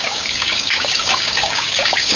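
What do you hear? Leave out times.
Running water trickling steadily.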